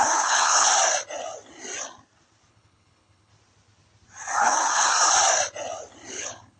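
Komodo dragon hissing: two long, breathy hisses about four seconds apart, each about a second and a half long and followed by two short hisses.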